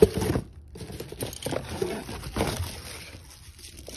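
Cardboard packing and bubble wrap rustling and crinkling as they are handled, with irregular crackles and a sharp crackle under half a second in. It breaks off for a moment just after half a second in, then the rustling is quieter toward the end.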